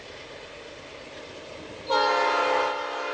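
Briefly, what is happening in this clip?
Lead BC Rail GE C40-8M locomotive's air horn sounding the grade-crossing signal of long, long, short, long, over the rumble of the approaching diesel freight train.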